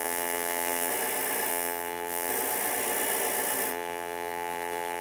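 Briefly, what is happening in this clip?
Wood lathe running with a steady motor hum while a hand tool held on the tool rest rubs against the spinning wood blank.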